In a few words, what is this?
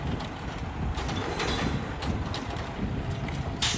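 garbage truck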